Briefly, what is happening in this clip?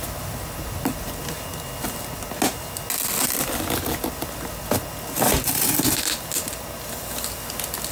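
Knife slitting the packing tape along the seam of a cardboard laptop box, with cardboard rustling and tearing.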